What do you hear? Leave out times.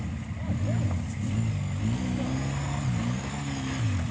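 ATV engine revving up and down again and again under heavy load as the four-wheeler is driven and pushed up a steep, muddy creek bank.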